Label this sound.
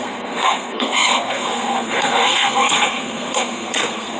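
frying pan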